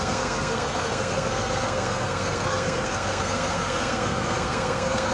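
Engine of a wooden fishing launch running steadily while the boat is underway: a constant drone that holds the same pitch throughout.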